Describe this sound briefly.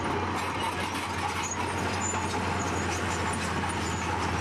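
Komatsu D31P crawler bulldozer working: its diesel engine running steadily under load as it pushes broken rock and soil, with scattered clanks.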